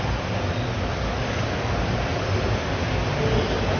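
Steady background noise of a large auditorium during a pause in the judge's calls: an even rumble and hiss with no distinct event.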